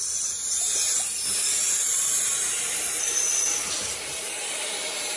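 Water pouring from a Roman tub spout into the tub, a steady splashing hiss, as the valve with its freshly replaced Delta cartridge is opened for a leak test. A short sharp click near the end.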